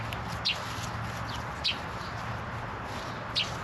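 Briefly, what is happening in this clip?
Hands pressing loose potting soil around a seedling and handling plastic nursery pots.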